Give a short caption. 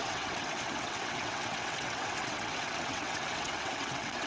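Shallow stream flowing over stones, a steady rush of water with no change in level.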